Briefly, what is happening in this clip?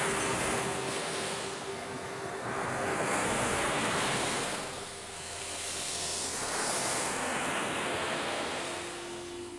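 Ocean surf: waves breaking and washing in.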